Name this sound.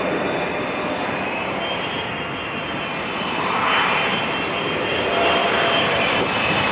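jet airliner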